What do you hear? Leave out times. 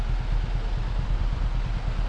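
Bus engine running, heard from inside the bus: a steady low rumble with road and cabin noise.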